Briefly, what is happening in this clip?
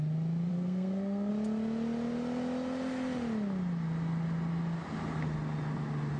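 A 2006 Lexus IS250's V6 exhaust note heard at the tailpipe through a Greddy SE cat-back system while driving.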